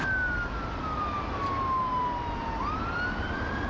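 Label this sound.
siren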